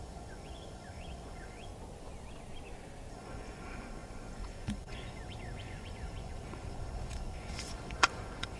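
Outdoor ambience at dawn: faint, short bird chirps in bunches over a low steady rumble, with a few light clicks and one sharp click about seven and a half seconds in.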